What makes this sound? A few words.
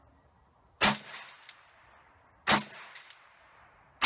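revolver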